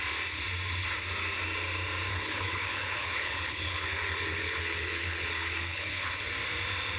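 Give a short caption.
Open-wheel race car's engine under hard acceleration, its pitch climbing and dropping back again and again as it shifts through the gears, over a steady low rumble.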